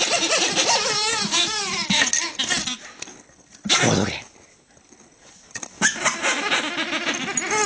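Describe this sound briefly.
Rubber squeaky football toy squeaking over and over as a greyhound chews it: two long runs of wavering squeals.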